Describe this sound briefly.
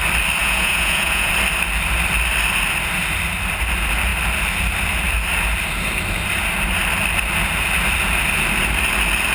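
Steady wind and road noise on the microphone of a camera mounted on a motorcycle cruising at highway speed, with low buffeting throughout.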